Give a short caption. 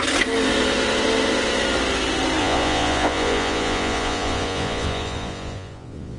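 A car door shuts with one sharp knock.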